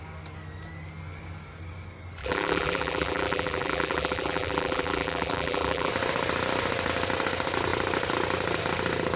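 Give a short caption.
Saito FA-82a single-cylinder four-stroke glow engine on a thrust test stand, running at a moderate level.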